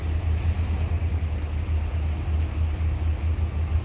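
Steady low diesel engine rumble over the hiss of heavy rain, as a coach drives up a ferry's loading ramp onto the car deck.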